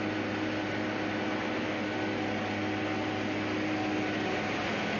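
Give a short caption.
SUZ 500 track-renewal train at work: a loud, steady drone of its engines and hydraulic machinery, with several steady whines layered together.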